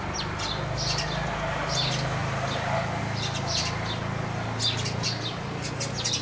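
House sparrows chirping: short high chirps in scattered clusters, over a steady low hum.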